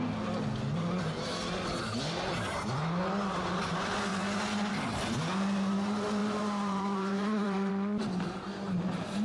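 Skoda Fabia R5 rally car's turbocharged four-cylinder engine at high revs, its pitch dropping and climbing again several times through gear changes and lifts. Gravel and tyre noise hiss as it slides through a corner, then the engine is held at steady high revs before a sudden change near the end.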